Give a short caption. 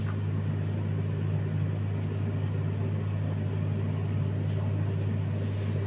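Electric sewing machine running at a steady speed with a low, even hum while stitching fabric.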